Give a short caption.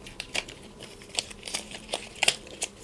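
Packaging wrap crinkling and rustling as it is worked off a coiled charging cable by hand, with many irregular crackles and ticks.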